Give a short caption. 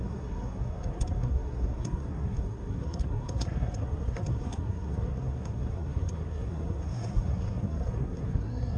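Steady low rumble of wind on the body-worn camera's microphone high on a building face.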